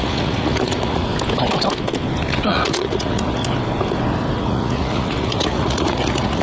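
Scattered clicks and knocks of a motorcycle windshield and its mounting hardware being handled and fitted to the front of a 1970 Harley-Davidson FLH, over a steady low hum.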